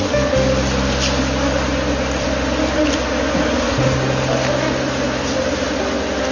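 Steady buzzing of a disturbed Asian honey bee (Apis cerana) colony, with many bees flying close around the opened nest.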